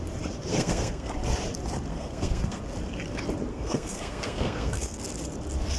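Recording-phone handling noise: muffled rustling and scattered soft knocks from the microphone moving against something while the lens is covered, over a steady low rumble.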